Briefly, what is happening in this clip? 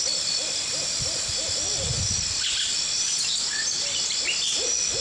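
Two quick runs of short hoot-like calls from an unseen animal, with a low thump between them, over steady high insect-like chirping and buzzing.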